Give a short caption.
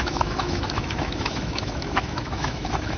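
A pack of dogs and puppies eating fast from plates and bowls: many quick, irregular smacks and clicks of chewing and lapping.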